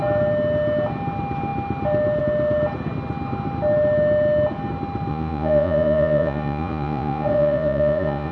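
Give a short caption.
Railway level-crossing warning alarm sounding continuously.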